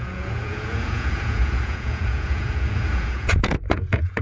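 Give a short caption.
Steady road and engine noise from a moving car.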